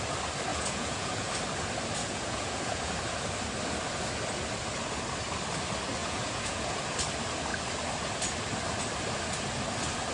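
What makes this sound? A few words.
stream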